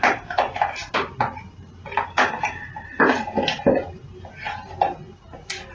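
A spoon stirring a thick hair-grease mixture in a jar, scraping and clicking against its sides in quick, irregular strokes.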